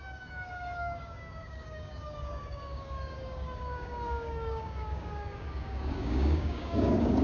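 A siren winding down, its pitch falling slowly and steadily throughout, over the low rumble of big-rig diesel engines. Near the end come two short, loud bursts of rushing noise.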